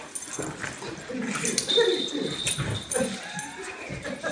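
Puppies whimpering and yipping as they play, with one thin high whine held for about a second near the middle.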